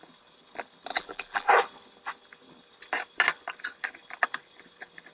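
A table tennis bat being handled on a wooden desk: a scatter of small clicks and taps, with one louder short knock about a second in.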